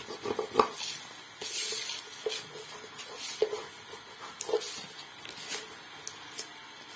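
Knife blade and fingertips rubbing and pressing masking tape down onto paper: soft scraping with a few small clicks.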